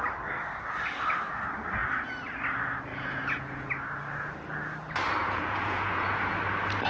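Crows cawing repeatedly, a string of short harsh calls for about five seconds. The sound then changes abruptly to a steady low hum, with one sharp click near the end.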